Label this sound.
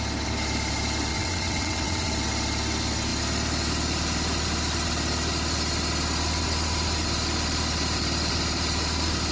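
motorcycle engine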